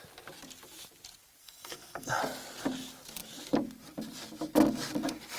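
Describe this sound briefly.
Dry branches being woven together, thick and thin sticks pushed through one another, creaking, scraping and clicking.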